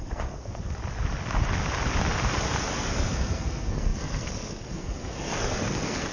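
Surf washing in over a pebble beach, with wind buffeting the microphone. The wash swells about one and a half seconds in and again near the end.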